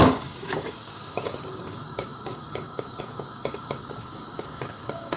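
A short splash as small unripe green fruit is tipped from a bowl into a pan of hot water. Then light, irregular ticks and taps over a faint steady hiss as the fruit settles and shifts in the pan.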